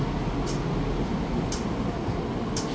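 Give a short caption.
Interior noise of a Melbourne B2-class tram.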